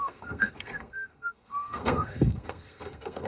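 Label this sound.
whistling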